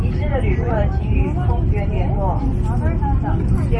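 Inside a parked airliner's cabin: a steady low rumble of cabin noise, with other passengers' voices talking over it.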